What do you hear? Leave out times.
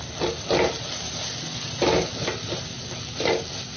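Onion-tomato masala frying in oil in a stainless steel pan with a steady sizzle.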